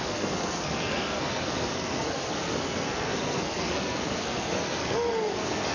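Steady rush of a waterfall, an even wall of water noise. About five seconds in, a short tone rises and falls once.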